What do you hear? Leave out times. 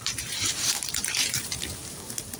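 Dry fallen leaves crunching and rustling underfoot in a few short bursts, with scattered sharp crackles.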